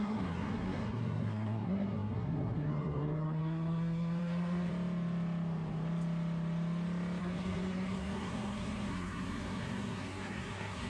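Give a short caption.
Plymouth Duster race car's engine heard from inside the stripped, roll-caged cockpit while it laps an oval track at race speed.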